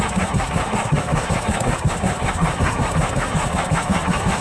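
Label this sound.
boat engine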